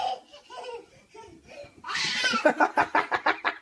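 Laughter: soft vocal sounds at first, then a breathy burst about one and a half seconds in and a quick run of ha-ha-ha pulses.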